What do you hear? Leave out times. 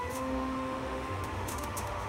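Diamond Edge straight razor scraping through lathered whiskers on the upper lip: faint, irregular scratchy strokes.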